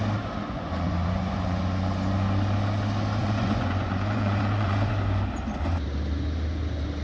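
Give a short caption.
Heavy diesel engines of earthmoving machines running under load.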